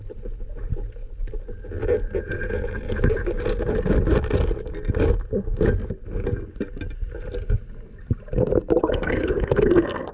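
Underwater sound picked up by a submerged action camera: a steady low rumble of water movement with many small clicks and crackles. Near the end it turns to a busier rush of water and bubbling as the camera rises toward the surface, then drops off.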